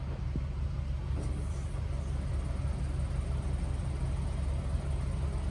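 Steady low rumble of idling vehicle engines, an even drone with no change.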